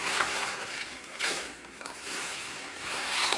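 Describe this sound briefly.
Rustling and crinkling of plastic wrapping and a stiff canvas in irregular bursts as a rolled diamond painting canvas is unwrapped and unrolled.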